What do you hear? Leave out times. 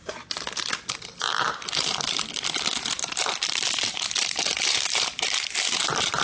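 Plastic fruit-snack pouches crinkling and rustling as they are handled and emptied into a bowl.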